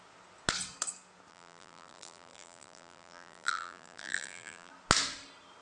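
Eggs knocked against the rim of a stainless-steel pot to crack them: a sharp knock about half a second in and a louder one about five seconds in, with light shell-and-hand handling between.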